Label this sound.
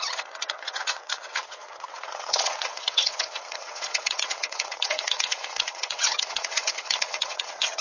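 starter motor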